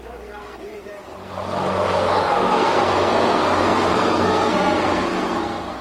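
Diesel railcar passing close by: a steady low engine hum with rumbling noise that swells up about one and a half seconds in, holds for a few seconds and fades near the end.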